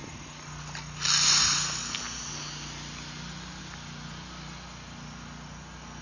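Elephant-toothpaste foam from 35% hydrogen peroxide, decomposing with a potassium iodide catalyst, jetting out of the neck of a plastic bottle: a sudden loud hissing whoosh about a second in, lasting about a second. A steady low hum runs underneath.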